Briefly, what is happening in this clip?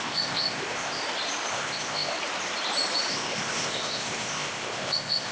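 Shallow rocky stream running steadily, with a small bird giving short high chirps again and again.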